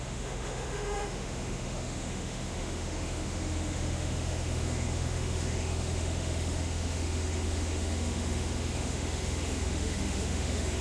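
Steady low engine rumble and city street traffic noise, growing louder about three and a half seconds in.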